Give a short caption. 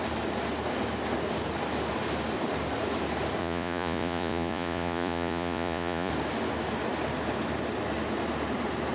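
Rigid inflatable boat under way: a steady rush of wind on the microphone and water against the hull, with the boat's engine running underneath.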